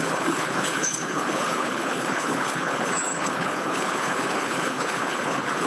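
Storm wind and rain in a steady rushing noise that cuts off suddenly near the end.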